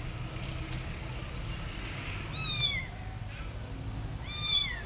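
A young orange-and-white kitten meowing twice, about two seconds apart, each cry high-pitched and dropping in pitch at the end, over a low steady background rumble. The cries of a kitten left alone, calling for its mother.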